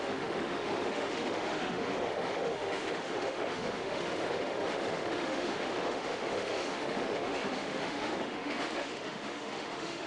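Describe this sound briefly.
A British Rail Class 37 diesel locomotive passes with its engine note falling.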